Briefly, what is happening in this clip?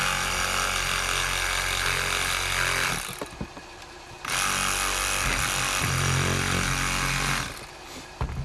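Milwaukee cordless reciprocating saw cutting into the plastic body of a Mikuni lawn-mower pulse fuel pump, run in repeated bursts.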